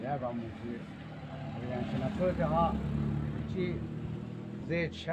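A man talking in short phrases over a motor vehicle's engine running close by, its low hum growing louder through the middle and then fading.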